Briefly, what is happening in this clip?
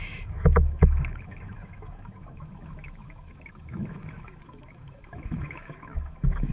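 Scuba diver breathing underwater through a regulator.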